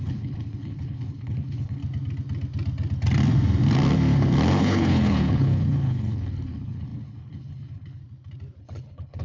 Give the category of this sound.
Sound effects > Vehicles